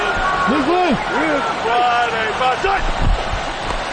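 Football players shouting calls at the line of scrimmage before the snap, picked up by field microphones, with a low thump about three seconds in.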